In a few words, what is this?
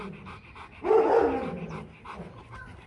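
dog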